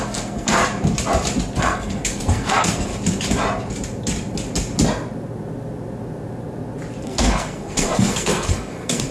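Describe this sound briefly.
Excited dog whimpering and yipping in short bursts, with many sharp clicks of claws and footsteps on a tile floor.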